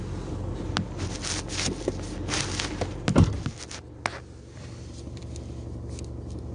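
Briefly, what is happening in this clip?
Car engine running, heard from inside the cabin, with a steady low hum.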